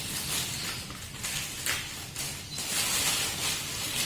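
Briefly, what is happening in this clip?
Plastic wrapping rustling and crinkling in repeated bursts as it is pulled off and handled.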